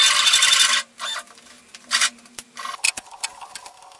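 Stepper motors of a 3D-printed DIY Dremel CNC jogging the axes to bring the bit to the zero point: a burst of motor noise about a second long, then three shorter moves about a second apart, followed by faint clicks.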